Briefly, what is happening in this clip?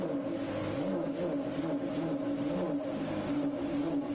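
Porsche Carrera GT's 5.7-litre V10 idling steadily on a cold engine, its exhaust steaming.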